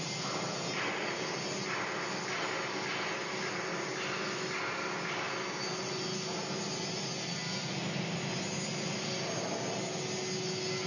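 Metal lathe running steadily: a continuous machine noise with a steady hum underneath.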